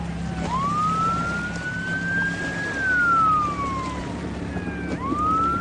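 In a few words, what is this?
siren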